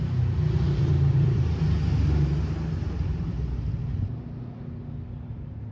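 A motor vehicle's engine running with a low, steady rumble on the street. It is loud for about four seconds, then drops away fairly suddenly.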